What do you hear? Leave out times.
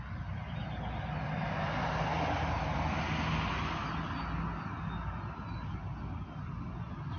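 Road traffic.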